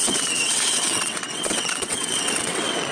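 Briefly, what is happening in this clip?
Aerial fireworks display: a continuous run of shell bursts and crackling stars.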